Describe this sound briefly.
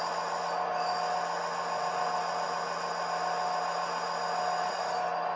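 Scale RC hydraulic excavator (a Liebherr 926 compact model) running, with a steady machine hum and whine.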